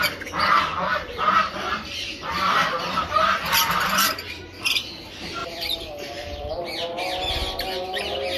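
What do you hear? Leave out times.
A flock of lovebirds, Fischer's lovebirds among them, chattering constantly with shrill, rapid chirps and harsh squawks, a few squawks standing out louder.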